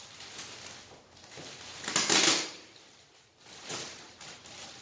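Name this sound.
plastic bag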